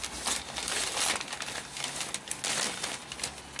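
White packing paper in a cardboard box rustling and crinkling as it is handled and pulled back, in irregular bursts. The louder rustles come about a second in and again near three seconds.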